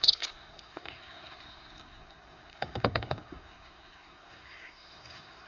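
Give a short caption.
Kayak paddling: double-bladed paddle strokes splashing into the river and water dripping off the blades in an uneven rhythm, with a few sharp clicks.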